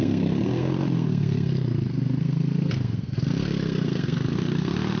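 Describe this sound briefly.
107cc Honda-clone minibike's single-cylinder four-stroke engine running loud as it is ridden hard, its pitch climbing and dropping back again and again as the rider throttles up and shifts.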